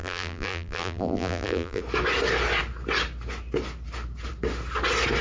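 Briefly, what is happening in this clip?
Hands rubbing and squeezing a crumbly cornmeal-and-cassava-starch dough against the sides of a plastic mixing bowl: a series of irregular, short scraping strokes.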